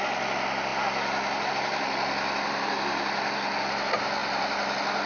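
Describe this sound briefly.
Large four-wheel-drive tractor's diesel engine running steadily under load as it tows a fishing boat across sand by a chain.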